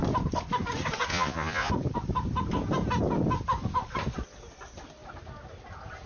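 Chickens clucking and squawking in a fast, repeated call amid scuffling as they are grabbed by hand. The sound drops off abruptly about four and a half seconds in.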